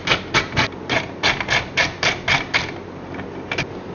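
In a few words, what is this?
bolts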